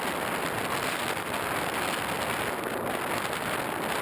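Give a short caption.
Steady rush of wind and propeller noise picked up by a GoPro riding on an X8 FPV aircraft in flight.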